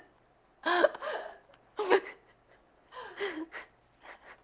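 A woman laughing in about four short, breathy bursts with gasps between them.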